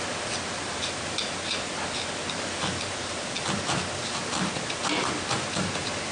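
Single felting needle stabbing repeatedly into wool on a burlap-covered felting pad: faint, irregular ticks that come more often in the second half.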